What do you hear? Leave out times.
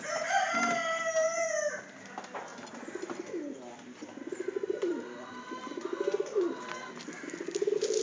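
Domestic fancy pigeons, fantails among them, cooing.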